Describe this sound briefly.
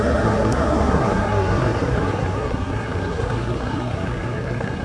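ATV engine running at trail speed.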